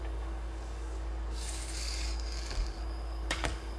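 LEGO Mindstorms servo motor and its gears whirring for about a second and a half as the P controller drives the arm to a new commanded position, followed by a couple of sharp clicks. A steady low hum lies underneath.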